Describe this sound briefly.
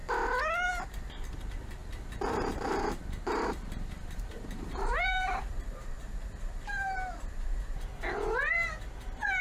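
Domestic cats meowing over and over.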